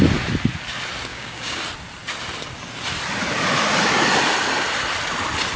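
Small waves washing onto a shingle beach, swelling to a peak about three and a half seconds in and easing off, with wind buffeting the microphone in short low rumbles near the start and near the end.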